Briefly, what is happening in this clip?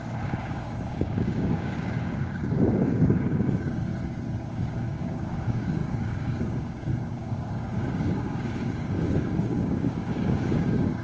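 Farm diesel engine running at a steady pitch, with wind buffeting the microphone in irregular gusts.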